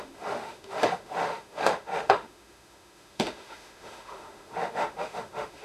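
A plexiglass block pressed and slid over a plastic collar-shaped clay cutter, rubbing and scraping in a series of short strokes as it pushes the cutter through rolled polymer clay. There is one sharp click about three seconds in.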